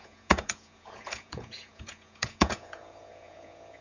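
Computer keyboard being typed on: a handful of irregular keystrokes, two of them louder, about half a second in and again near the middle.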